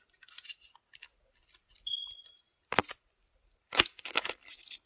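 9mm cartridges being pressed into a nearly full translucent polymer Stribog 30-round magazine: faint clicks and scrapes of brass against plastic as the spring resists. There is a sharper click about three seconds in and a quick cluster of clicks about a second later.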